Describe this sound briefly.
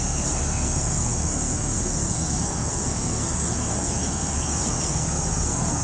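A steady, high-pitched chorus of insects.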